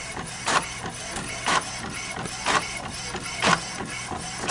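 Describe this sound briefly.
Desktop inkjet printer printing a page.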